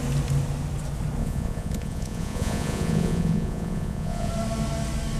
Dover, Kent, UK - Buoys in Dover Port
Metal buoys being struck by waves, some construction work going on in background.
October 2012